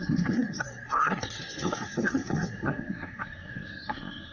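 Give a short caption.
Two female wood ducks fighting inside a wooden nest box: irregular scuffling, wing flapping and thumps against the box walls, with a few short harsh calls, over a steady high tone.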